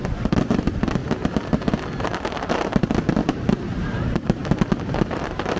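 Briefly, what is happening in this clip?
Aerial firework shells bursting in quick succession.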